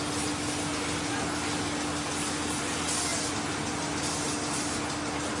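Maxi roll toilet paper band saw cutting machine and its conveyor running, a steady loud machine noise with a constant hum. Two short bursts of hiss come about halfway through.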